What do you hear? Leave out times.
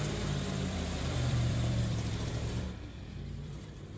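Heavy multi-axle off-road truck's engine running hard as it crawls over sand mounds, its pitch rising and falling as it revs.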